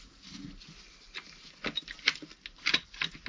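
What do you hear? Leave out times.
Scattered light clicks, taps and rattles of small metal parts and tools being handled on a workbench, as a carburettor and its gasket are fitted back onto a small two-stroke generator engine.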